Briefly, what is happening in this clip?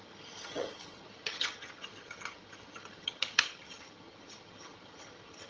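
Clicks and clacks of the parts of an airsoft sniper rifle bolt being handled and fitted together by hand.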